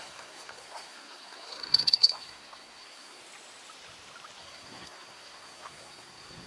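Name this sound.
fishing bell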